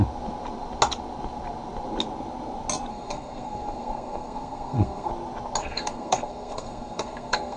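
Metal spoon and chopsticks clinking lightly and irregularly against a ceramic rice bowl and plate, with a cluster of quicker clinks in the second half. A couple of short low mouth sounds come near the start and again past halfway, over a steady background hum.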